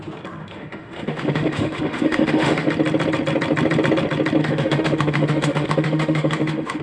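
Black domestic sewing machine stitching fabric: it picks up speed about half a second in, runs with a steady hum and a rapid, even clatter of needle strokes, then slows and stops near the end.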